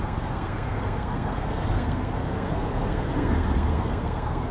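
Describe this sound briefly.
Steady city street ambience: a low traffic rumble.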